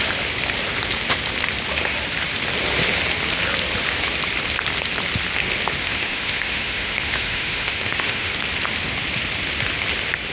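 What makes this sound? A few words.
outdoor ambience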